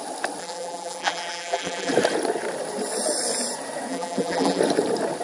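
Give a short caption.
Scuba diver's regulator breathing underwater.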